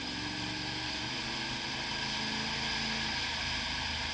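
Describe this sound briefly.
Motorcycle engine running faint and low at slow riding speed.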